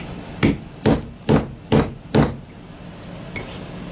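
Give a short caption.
Claw hammer striking a steel punch set against the stator of an antique Westinghouse fan motor, beating the tight stator out of its housing a little at a time around its rim.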